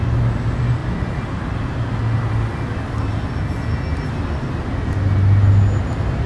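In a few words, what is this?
traffic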